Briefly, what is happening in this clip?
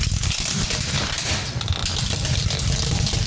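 Car tyre rolling over a hard plastic toy horse on wheels, the plastic cracking and snapping in a dense run of crunches as it breaks apart.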